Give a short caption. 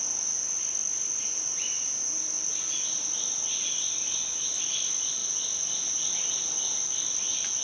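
Insects in the forest: one high, steady buzzing drone runs throughout.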